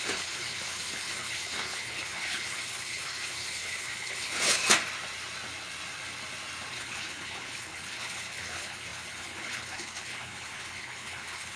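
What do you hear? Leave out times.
Battery-powered Trackmaster toy trains running on plastic track: a steady whirr of the small motors and wheels.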